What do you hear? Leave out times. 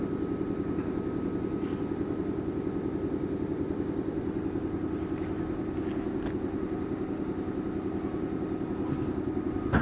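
Onboard sound of a JNR-design 413 series electric train.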